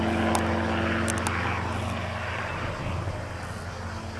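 Robinson R22 helicopter in flight: a steady drone of its piston engine and two-blade rotor, a low hum made of several held tones.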